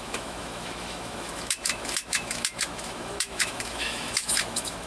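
A series of about ten sharp clicks, several in quick pairs, from a Black Ops Wolverine CO2 airsoft pistol being handled and worked in the hands.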